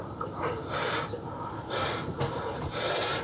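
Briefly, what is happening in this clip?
A person breathing and sniffing.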